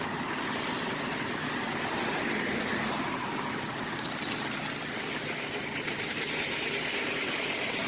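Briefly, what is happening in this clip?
Pressure washer running with an HPComponents surface cleaner, its spinning spray bar hissing steadily against concrete over a low machine hum.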